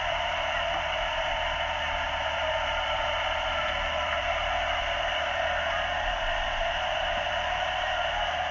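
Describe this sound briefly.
Fire hose nozzle spraying water, a loud steady hiss.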